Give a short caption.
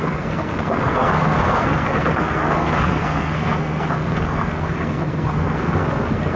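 Wind blowing across the microphone and sea water washing, as an even rushing noise that swells and eases, over a steady low hum.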